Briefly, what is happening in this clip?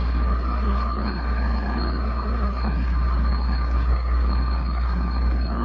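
Model railroad freight train running past: a steady low hum with thin steady whining tones from the models' motors and sound units.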